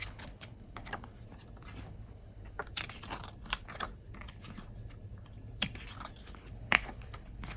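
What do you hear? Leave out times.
Handling noises from a plastic CD jewel case and its paper booklet: scattered sharp clicks of the case and rustles of pages being turned, over a low steady hum.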